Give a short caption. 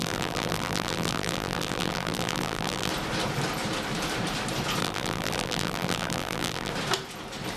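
An 1884 Brown & Sharpe milling machine driven by steam-powered line shafting and belts, running as it machines a gear.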